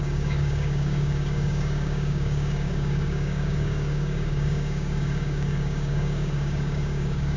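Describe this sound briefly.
Motor cruiser's engine running steadily at slow river cruising speed, a constant low hum.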